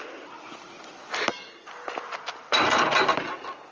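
A basketball hitting an outdoor hoop on a backward trick shot. There is a sharp knock about one and a half seconds in, then a louder rattling impact near the three-second mark as the ball strikes the backboard and rim.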